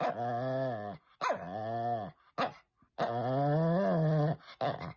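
Small long-haired dog 'talking': several drawn-out, growl-like moans that waver up and down in pitch, the longest in the middle, broken by a few short sharp yips.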